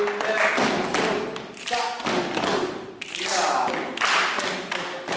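A group of children practising body percussion, clapping their hands and tapping and slapping their bodies. Many strokes overlap in waves rather than falling together in one beat.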